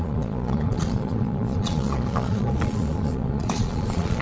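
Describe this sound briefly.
Pages of a large hardcover art book being handled and turned: soft paper rustles and a few faint light ticks over a steady low room hum.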